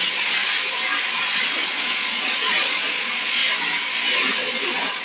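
Electric sheep-shearing handpiece running steadily as it cuts the fleece from a sheep's belly and underside.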